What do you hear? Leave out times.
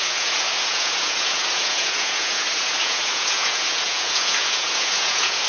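Steady rainfall with water running and splashing down through the cups of a metal cup-style rain chain: an even hiss with scattered sharp drip ticks.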